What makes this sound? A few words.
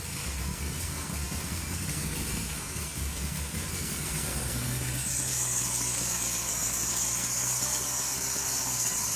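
car engine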